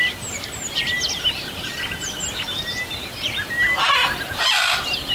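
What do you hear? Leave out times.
A busy chorus of small birds chirping and twittering.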